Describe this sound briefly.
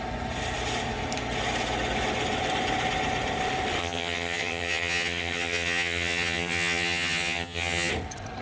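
Forstner bit in a Jacobs chuck boring into wood spinning slowly on a lathe.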